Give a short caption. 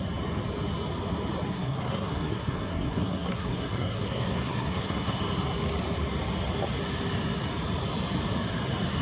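Jet engines of a China Airlines Airbus A330 taxiing slowly toward the listener: a steady high whine over the engine noise, growing gradually louder.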